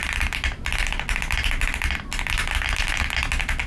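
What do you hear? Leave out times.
Continuous typing on a Meletrix Zoom65 Essential Edition mechanical keyboard with lubed Gateron Oil King linear switches and PBT keycaps.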